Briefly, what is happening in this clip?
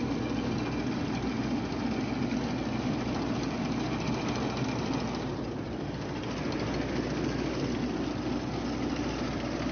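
Tractor engine running steadily.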